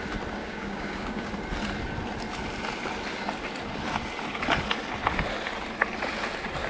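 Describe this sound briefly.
Riding noise from an enduro e-bike on a dirt trail: wind buffeting the microphone over tyre rumble, with scattered clicks and rattles from the bike.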